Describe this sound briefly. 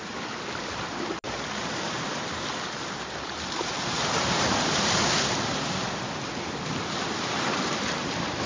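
Sea surf breaking and washing over rocks along a shoreline.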